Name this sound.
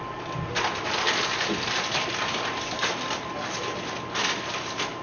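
chip bag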